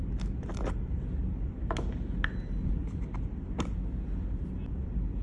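A few light, sharp clicks and taps from handling small parts and tools at a workbench, over a low steady hum.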